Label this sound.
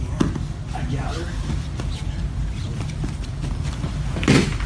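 hand slap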